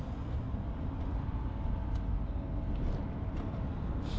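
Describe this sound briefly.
Steady low rumble of road traffic.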